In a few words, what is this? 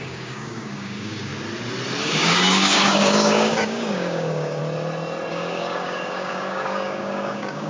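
car engine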